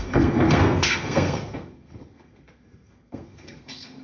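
Loud banging and clattering: several sharp knocks in the first second or so, dying away by about two seconds in, then quieter shuffling near the end.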